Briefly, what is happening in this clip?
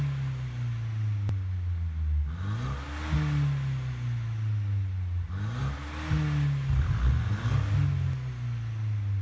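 Mercedes-Benz W205 C200 coupe's turbocharged four-cylinder revved in repeated quick blips through a Mar's pop exhaust, about a dozen times and sometimes in close pairs, each rev rising fast and falling back more slowly. There are sharp pops between the revs, and the car is in its stock Sport+ drive mode.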